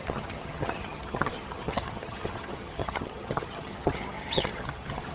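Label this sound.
footsteps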